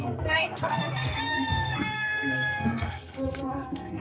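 A rooster crowing: one long crow of about two seconds, starting about a second in, with a short rising note just before it.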